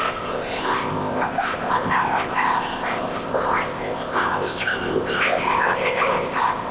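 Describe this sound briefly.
Dogs yipping and barking at intervals over the steady chatter of a crowd in a large hall.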